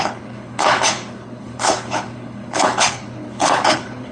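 Kitchen knife slicing through rolled-up cabbage leaves and striking a plastic cutting board, one cut about every second, five cuts in all.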